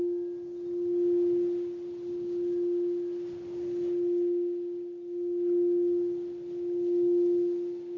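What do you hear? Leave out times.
Singing-bowl drone from a sound-bath track.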